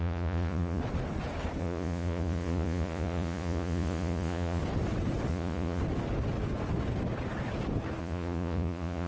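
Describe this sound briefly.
Steady wind rushing over the microphone, over the engine and tyre noise of travelling close behind a moving intercity bus.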